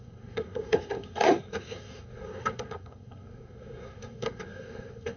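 Light handling sounds of a plastic RC truck body shell being turned in the hands: scattered soft clicks and taps, with one louder click about one and a half seconds in.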